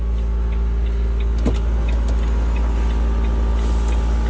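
Semi-truck's diesel engine idling steadily, heard from inside the cab, with a faint regular ticking over it and a couple of short clicks about a third of the way in.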